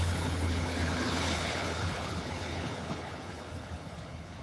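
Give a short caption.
Class 156 Sprinter diesel multiple unit departing and passing close by. Its underfloor diesel engines run with a steady low drone, and the wheels run on the rails.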